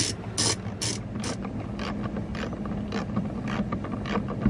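Ratchet wrench clicking in a steady rhythm, about two clicks a second, as a nut is tightened onto a cleat's mounting bolt. The clicks grow fainter after about a second and a half.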